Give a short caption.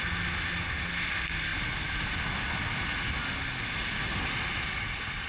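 Motorboat running at speed, with rushing water and spray and wind buffeting the microphone.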